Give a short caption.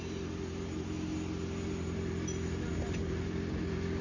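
Kawasaki Z1000R's inline-four engine idling steadily through an aftermarket titanium exhaust with a carbon-fibre muffler.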